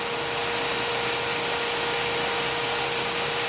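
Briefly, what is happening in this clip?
GMP SG-1000/400 hydraulic surface grinder running: a steady, even whir from its spindle and hydraulic pump motors, with a constant hum in it.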